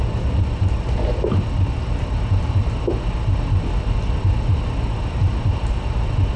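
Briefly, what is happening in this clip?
A steady low pulsing hum, with a few faint clicks.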